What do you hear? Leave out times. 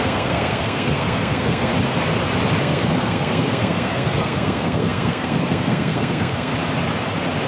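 Basaseachi Falls in heavy rainy-season flow: a steady, unbroken rush of water pouring over the rock lip, heard from right beside the top of the fall.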